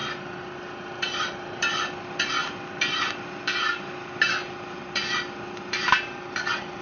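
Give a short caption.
Metal spoon stirring and scraping roasting coffee beans across the steel pan of a disco.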